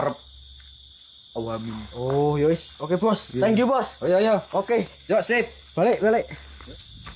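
Crickets chirring in a steady, high, unbroken drone, under voices talking in short phrases.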